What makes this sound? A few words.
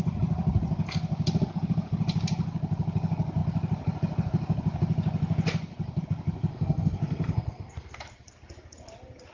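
motorcycle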